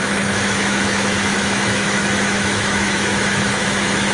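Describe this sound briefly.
Canister vacuum cleaner running steadily: an even rushing hiss with a constant low hum under it.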